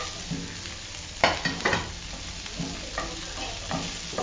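Sliced onions and garlic sizzling in a little oil in a frying pan, with a wooden spatula scraping and knocking against the pan as they are stirred. The hiss of the frying is steady, and the spatula strokes come irregularly, the loudest few together about one and a half seconds in.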